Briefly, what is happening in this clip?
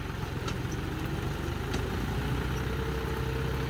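Tractor diesel engine running steadily while towing a stuck tractor out of the mud.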